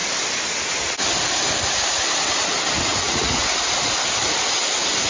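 Loud, steady rush of a waterfall heard from right beside where it falls. About half a second in, the rush jumps slightly louder and brighter.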